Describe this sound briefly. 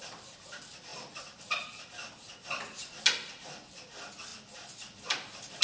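Bow drill in use.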